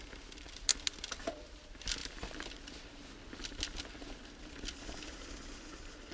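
Mountain bike rolling fast down a dirt forest trail: tyres on dirt and leaves with a steady low rumble, and the bike rattling and clicking sharply over bumps and roots.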